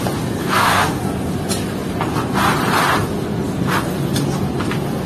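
Hands handling a small object, giving short rustling and rubbing sounds about half a second in and again around two and a half seconds in, with a few faint clicks.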